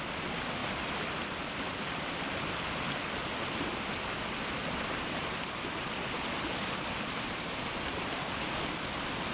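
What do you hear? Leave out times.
Mountain creek rushing over slickrock, the water sliding and splashing down a rock chute in a steady hiss.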